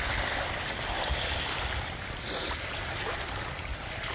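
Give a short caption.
Small waves lapping against a rocky, gravelly shoreline, with a low rumble of wind on the microphone.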